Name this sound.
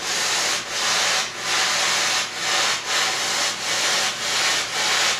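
CO2 gas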